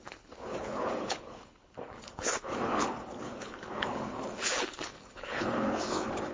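Close-miked eating sounds: biting into and chewing a crisp, filled flatbread, with sharp crunchy crackles between the chewing.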